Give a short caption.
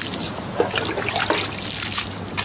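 Water running and splashing: a steady trickle with irregular sharper splashes.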